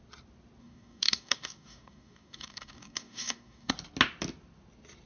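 Scissors snipping through black cardstock along a score line: short, sharp snips in a few clusters, the loudest about four seconds in.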